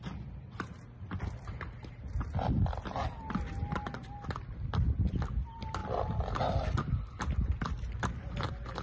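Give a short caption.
Arabian horse's hooves clip-clopping on a paved road as it is led in hand, in uneven, prancing steps.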